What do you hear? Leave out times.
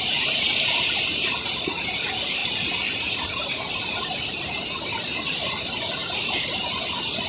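Floodwater rushing and churning in a swollen creek, pouring over a weir and down a rocky cascading waterfall: a steady rush of water.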